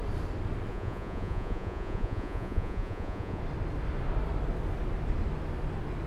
Berlin Alexanderplatz Station walk in pandemic times. Only few people around at a Wednesday around midnight.
(Sony PCMD50, DPA 4060)
Berlin, Germany, April 2021